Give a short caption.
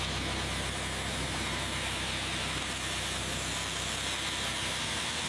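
Large circular saw blade on a forestry machine's hydraulic cutting head running through a log.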